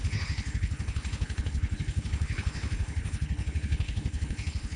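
A faint, steady engine putter of about ten low beats a second, like a small motor running at constant speed.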